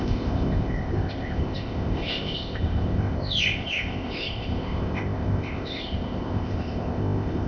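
Myna calling: a scatter of short chirps and a few quick falling whistles, loudest about three and a half seconds in, over a steady low background rumble.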